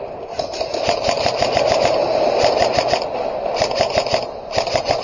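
Airsoft electric guns firing on full auto in several short bursts of about ten shots a second, over a steady hum.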